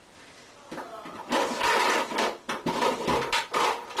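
Clattering knocks and rattles of small household items being handled and moved about, starting about one and a half seconds in after a quiet stretch.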